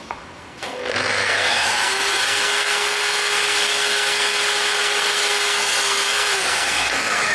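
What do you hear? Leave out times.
A couple of light knocks as a small piece of wood is set against the saw's fence.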